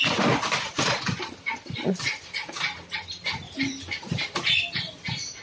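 A small dog scrambling up onto a shelf: irregular scratching and knocking of claws and body on the surfaces, with a few brief soft whimpers.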